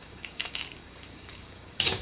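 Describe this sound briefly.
Antique geared hand drill being cranked slowly, its gears clicking and rattling as a number 53 bit turns in a pin hole in a wooden gunstock.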